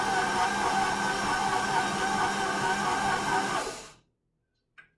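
Electric stand mixer running steadily, its motor whining as the beater turns through bread dough in a steel bowl; it stops about four seconds in.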